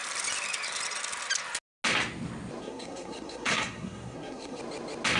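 Light crackling, like clear plastic being handled, then a moment of dead silence, then three sharp swishing hits about a second and a half apart.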